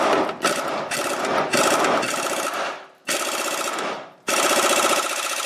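Snap-on impact wrench hammering on a rusted leaf-spring mounting bolt, in three runs with short breaks about three seconds in and again just past four seconds.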